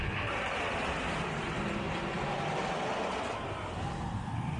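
Roller coaster train rolling along its track: a steady rushing rumble that eases after about three and a half seconds.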